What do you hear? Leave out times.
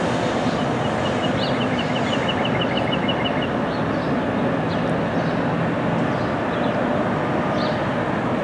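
NJ Transit ALP-46 electric locomotive and multilevel coaches running along the track, a steady noise of wheels on rail.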